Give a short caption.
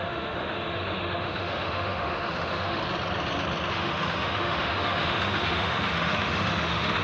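Y class diesel-electric locomotive Y159's six-cylinder EMD 645-E engine running steadily as the locomotive draws nearer, growing gradually louder.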